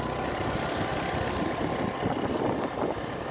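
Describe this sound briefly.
Motorcycle engine running while riding over a rough, potholed dirt road.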